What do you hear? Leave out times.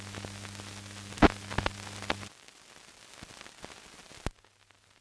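Steady hum and hiss of an old film soundtrack with scattered crackles and pops.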